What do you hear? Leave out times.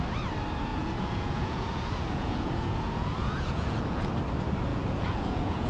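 Brushless motors and propellers of a 5-inch FPV freestyle quadcopter whining in flight, the pitch wandering and swooping up and down with the throttle, with sharp rises a few times, over a steady rushing noise.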